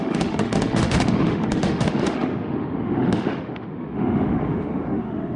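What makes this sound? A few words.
fireworks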